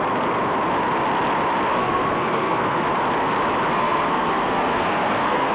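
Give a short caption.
Steady rushing wind on the microphone of a camera held out from a tandem paraglider in flight, with a faint whistling tone in it that wavers in pitch.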